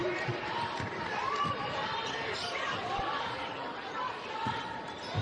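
A basketball dribbled on a hardwood court, bouncing about twice a second, over the steady murmur and chatter of an arena crowd.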